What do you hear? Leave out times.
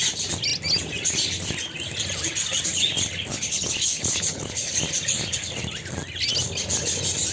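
A flock of budgerigars chattering and chirping without pause, many birds' calls overlapping into a dense warbling.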